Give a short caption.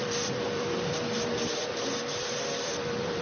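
Gravity-feed airbrush hissing in many short, quick bursts as the trigger is pressed and released while spraying paint, over a steady hum.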